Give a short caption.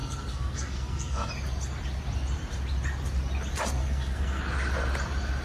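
Outdoor riverside ambience.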